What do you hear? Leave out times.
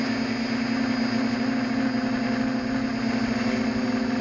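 A homemade tricopter's three electric motors and propellers running steadily in flight, heard close from the onboard camera. The drone holds a constant pitch.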